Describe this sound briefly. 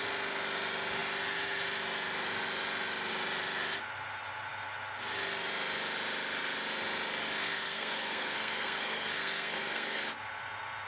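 Bench grinder running steadily with a felt buffing wheel charged with grey polishing paste.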